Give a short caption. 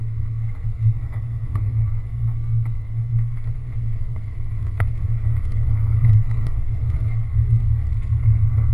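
Muffled low rumble of an off-road 4x4 driving a rough dirt trail, picked up by a hood-mounted camera: engine and buffeting drone with scattered knocks and clicks from the bumps and stones.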